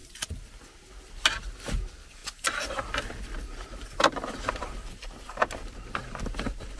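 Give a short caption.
Hands handling wiring and plastic plug connectors while feeding them into an opened car dashboard: irregular clicks, rustling and scraping.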